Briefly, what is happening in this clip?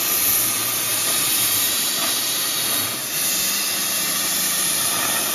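Plasma cutter arc on a CNC cutting table, hissing steadily as it cuts metal plate.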